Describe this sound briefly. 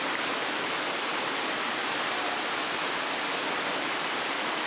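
Steady splashing, rushing water from a shallow tank crowded with hybrid magur catfish fry churning at the surface.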